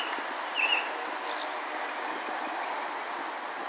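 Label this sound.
bird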